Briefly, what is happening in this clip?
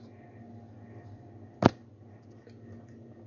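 A kitchen knife and scraper scraping and tapping on a steel plate and tray as chopped garlic is spread out to dry: a run of small clicks and scrapes early.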